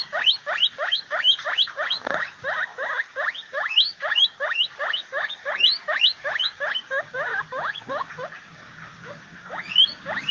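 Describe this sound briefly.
Guinea pig wheeking.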